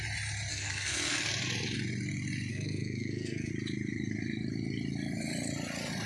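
A motor vehicle's engine running close by, a low pulsing drone over traffic noise, which cuts off suddenly near the end.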